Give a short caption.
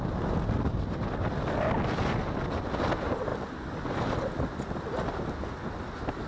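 Wind buffeting the microphone as a loud, uneven rumble, mixed with the rushing hiss of road traffic.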